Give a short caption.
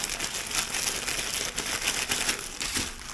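A thin plastic bag crinkling and rustling as a pork chop is shaken and worked around inside it in dry breading mix.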